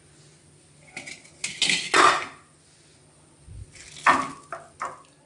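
Kitchen bowls knocking on a countertop: one loud knock with a brief scrape about one and a half seconds in, then three softer knocks later on.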